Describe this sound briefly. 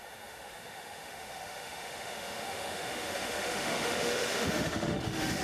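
Class 66 diesel-electric locomotive (two-stroke V12 engine) passing at speed.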